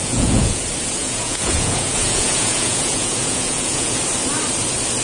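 Steady rushing noise of a waterfall and its pool, with a brief low thump about half a second in.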